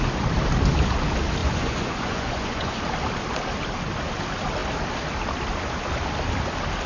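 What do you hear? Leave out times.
A steady, even rushing noise, water-like as of rain.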